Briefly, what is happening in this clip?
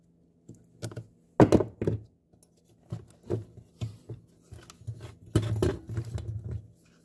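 Hands working a pull-cord recoil starter assembly on a workbench: scattered clicks and knocks of the plastic pulley and metal housing as it is wound and a new starter rope is threaded through.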